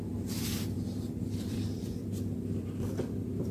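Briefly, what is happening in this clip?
A tube of glue and a paper sheet being handled: about six short scraping and rustling sounds from the nozzle and fingers on the paper, over a steady low hum.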